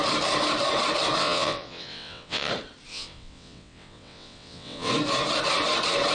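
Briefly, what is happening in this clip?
Ryoba Japanese pull saw cross-cutting a pine bench leg to length, in a steady run of fast, even strokes.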